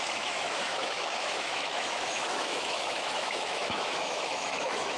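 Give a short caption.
Shallow water flowing and trickling over stones in a small garden stream: a steady rushing hiss.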